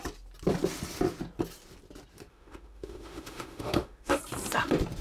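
A knife slicing through packing tape on a cardboard box, then the flaps worked open: irregular cardboard knocks and scrapes with two rasping stretches of cut and tearing tape, about a second in and about four and a half seconds in.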